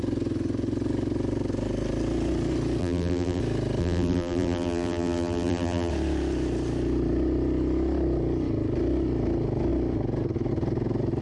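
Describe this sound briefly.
Yamaha Raptor 700 ATV's single-cylinder four-stroke engine running under way on dirt, close to the handlebars.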